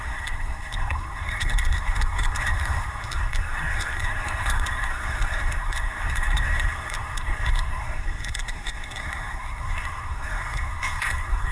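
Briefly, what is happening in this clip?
Mountain bike ridden fast over a dirt singletrack: tyres rumbling over the ground, with a steady low buffeting and many small rattles and clicks from the bike.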